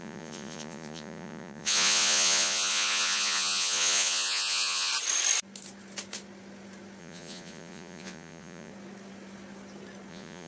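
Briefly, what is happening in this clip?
Metalworking power tool on a leaf-spring steel sword blade: a motor running with a steady hum.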